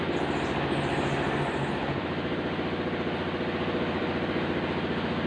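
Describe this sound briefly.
Bowl-type food grinder running steadily while it grinds sempol dough, a loud machine drone with a few steady tones.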